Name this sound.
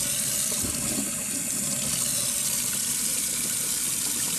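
rushing noise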